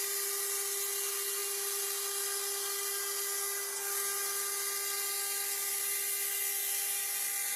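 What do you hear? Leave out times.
CNC router spindle running at a steady whine while its engraving bit carves a pattern into MDF, the cutting adding a hiss.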